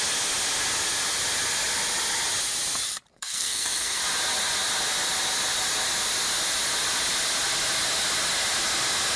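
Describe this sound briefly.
Pellenc Selion battery-powered electric chainsaw cutting through a square wooden beam: a loud, steady sound of the motor and chain sawing through the wood, broken by three brief gaps.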